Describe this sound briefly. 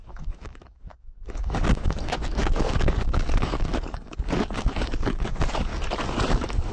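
Dry grass and brush scraping and crackling against a camera worn by an English springer spaniel as she pushes through heavy cover, with the thuds of her bounding stride.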